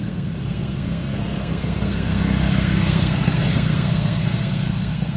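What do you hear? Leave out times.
Engine of a passing motor vehicle.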